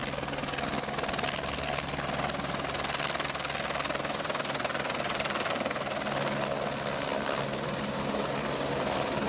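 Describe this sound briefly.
AS355 Ecureuil 2 twin-engine helicopter hovering and flying low nearby.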